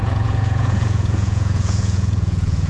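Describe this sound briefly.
Snowmobile engine running at a steady pitch while the sled is under way.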